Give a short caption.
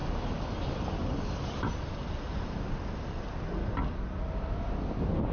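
City street traffic: a steady low rumble of passing cars and buses.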